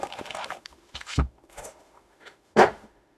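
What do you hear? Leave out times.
Clear plastic shrink wrap crinkling and tearing as a trading card box is unwrapped, with scattered knocks and thuds of the cardboard box and card packs being handled on a table.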